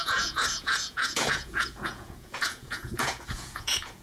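A man laughing hard in a long run of short bursts, about three or four a second.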